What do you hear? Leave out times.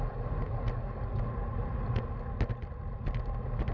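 Heavy wind rush and road rumble on the microphone of a bike-mounted action camera riding in a racing pack, with sharp knocks from bumps in the road throughout.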